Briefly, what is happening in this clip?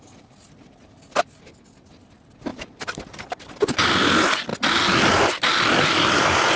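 Light handling clicks.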